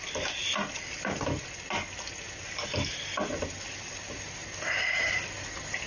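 Wooden spoon stirring fish masala in an aluminium pot, knocking against the pot several times, over a low steady sizzle of the curry frying on a high gas flame. The sound cuts off shortly before the end.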